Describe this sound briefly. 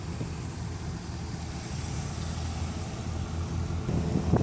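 Steady low rumble of a slow-moving car.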